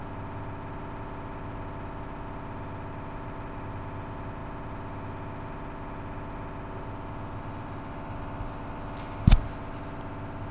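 Steady background hum with one sharp knock about nine seconds in.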